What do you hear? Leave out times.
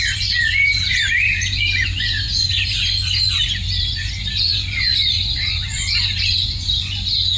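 A chorus of small songbirds chirping and twittering continuously, many overlapping calls, over a steady low rumble.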